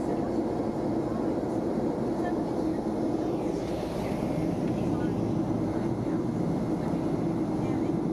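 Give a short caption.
Airplane cabin noise in flight: a steady engine drone with a constant low hum over an even rushing noise, unchanging throughout.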